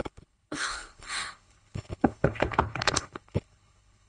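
Two short breathy sounds, then a rapid run of about eight sharp knocks.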